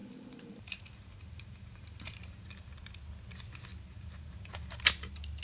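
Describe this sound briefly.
Plastic clicks and rubbing as the smoke alarm's main unit is twisted in its plastic base.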